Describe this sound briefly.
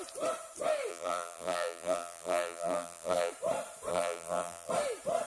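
A group of men chanting a rhythmic war cry in unison.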